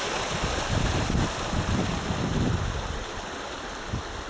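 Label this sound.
stream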